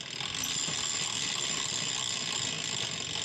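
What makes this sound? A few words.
ice shaver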